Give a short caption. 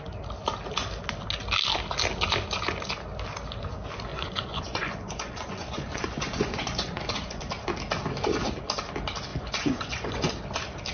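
A pet mini pig eating.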